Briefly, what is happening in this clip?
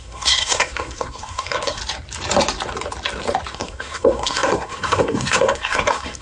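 German Shepherd dogs chewing and crunching small pieces of food.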